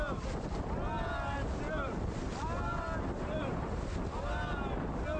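Loud, steady rush of whitewater and wind buffeting the microphone as an inflatable raft runs a river rapid, with rafters' voices yelling over it again and again.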